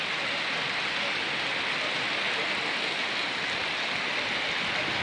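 Heavy rain falling on a paved street and pavement, a steady even hiss.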